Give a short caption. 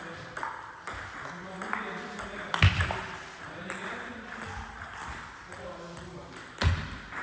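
A table tennis ball clicking back and forth in rallies, struck by bats, one of them faced with long-pimpled rubber, and bouncing on the table. It is a quick, uneven run of sharp ticks.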